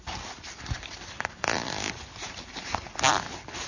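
Zipper on a small black fabric pouch being pulled, in two short zips about a second and a half apart, with light clicks from handling the bag.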